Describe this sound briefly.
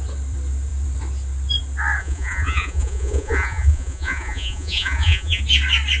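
Crows cawing again and again in short harsh calls that drop in pitch, with small birds chirping in quick runs of high notes. A steady low hum lies underneath.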